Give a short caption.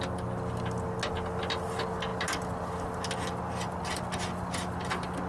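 An engine runs steadily, its pitch shifting a couple of times early on.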